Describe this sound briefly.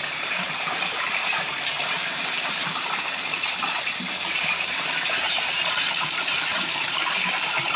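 Spring water pouring steadily from several pipe spouts and splashing into the pool beneath them.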